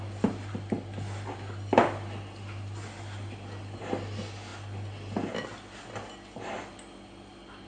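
Hands kneading crumbly cocoa shortcrust dough in a glass bowl, with soft rubbing and sharp knocks against the glass. The two loudest knocks come right at the start and about one and a half seconds in. A low steady hum stops about two-thirds of the way through.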